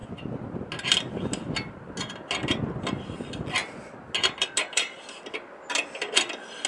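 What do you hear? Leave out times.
Irregular metallic clicks and rattles from a microwave antenna mount as its elevation adjustment is worked, sweeping the dish toward the main lobe of the signal.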